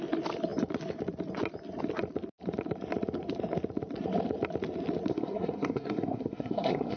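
Gravel crunching and clattering in a dense, irregular stream of small clicks on a steep gravel road climb. The sound drops out for an instant about two and a half seconds in.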